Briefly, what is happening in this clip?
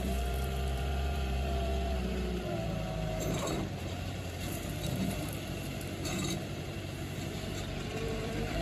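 Caterpillar 277D compact track loader with its diesel engine running.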